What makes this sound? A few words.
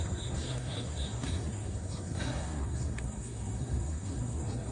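insect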